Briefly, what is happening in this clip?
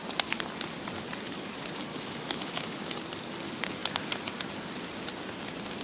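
Falling snow pattering on dry grass and branches: a steady soft hiss dotted with many small, scattered ticks.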